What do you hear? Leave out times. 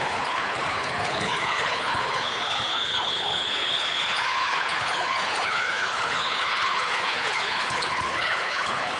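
Din of an indoor volleyball game in a large gym: many players and spectators calling out over one another.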